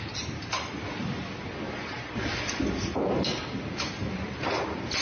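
Aluminium-and-steel reclining wheelchair frame being handled at its recline lever and chrome tubing: a series of metallic clicks and knocks, with a brief rubbing sound about two and a half seconds in and a louder burst of noise near the end.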